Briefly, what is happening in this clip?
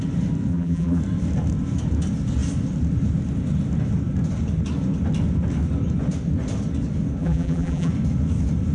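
Modernised Tatra T3 tram running along the track, heard from inside the car: a steady low rumble of wheels on rails with scattered clicks and rattles, and a faint steady whine.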